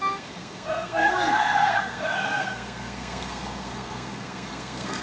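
A rooster crowing once, a long call of about a second and a half, just after a few short high calls, over a steady low hum.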